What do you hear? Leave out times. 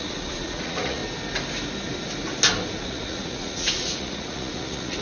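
Steady hum of workshop machinery with a few sharp metallic clinks, about five, as a stainless-steel diffusion pump core is handled and lowered into the pump body.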